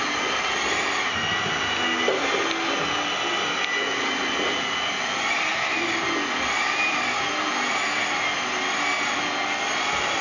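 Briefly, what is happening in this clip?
Electric hand mixer running, its beaters whirring through batter in a plastic bowl: a steady whine whose pitch wavers slightly as the load on the beaters changes.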